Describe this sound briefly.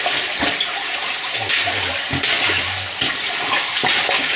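Footsteps wading through water on a flooded mine tunnel floor, splashing at an uneven walking pace, over a steady hiss of running water.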